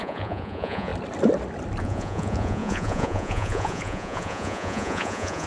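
Shallow sea water lapping and trickling against shoreline rocks, with small splashes and gurgles throughout and one louder splash about a second in.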